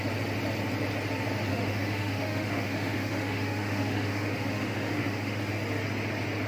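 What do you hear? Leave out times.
Single-engine light aircraft's engine and three-blade propeller running steadily in cruise flight, a constant low drone heard inside the cockpit.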